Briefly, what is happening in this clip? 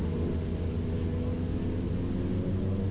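Twin PT6A turboprop engines and propellers of a King Air A100, heard from inside the cockpit as a loud, steady drone.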